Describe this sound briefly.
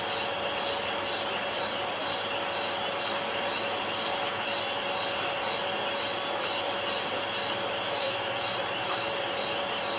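Night insect chorus of crickets trilling steadily.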